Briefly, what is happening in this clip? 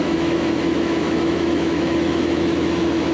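A heavy construction machine's engine runs loudly and steadily.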